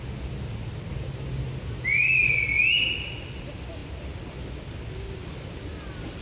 ambient city sounds filtering into the park in central London